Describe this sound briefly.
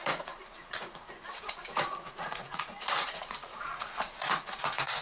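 Lenovo G570 laptop keyboard being pried loose with a plastic pry tool: irregular sharp plastic clicks and snaps as the retaining latches release and the keyboard and its keys knock and rattle, some in quick clusters.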